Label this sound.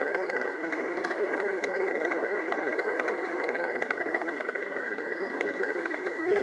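paramotor engine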